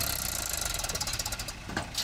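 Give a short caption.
Mahindra 475 DI tractor's diesel engine working under load as it hauls a loaded trolley up out of a dug trench.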